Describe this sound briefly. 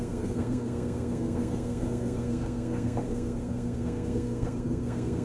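Steady machine hum at a constant low pitch, unchanging throughout.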